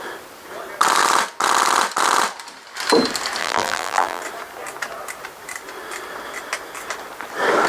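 Polar Star HPA-powered MP5 airsoft gun firing three rapid full-auto bursts in quick succession, starting about a second in, each burst under a second long.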